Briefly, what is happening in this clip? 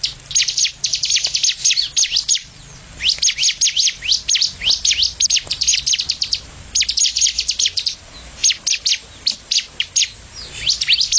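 Bar-winged prinia (ciblek) singing loudly.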